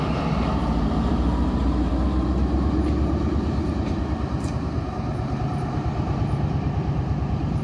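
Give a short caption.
CNR CKD8H diesel-electric locomotive's engine running loud and steady while hauling a passenger train away from a station.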